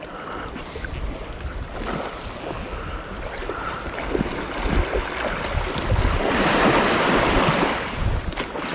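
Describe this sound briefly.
Small sea waves breaking and washing up a sandy beach, rising and falling.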